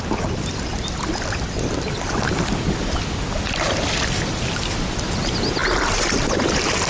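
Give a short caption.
River water and breeze, faint and steady.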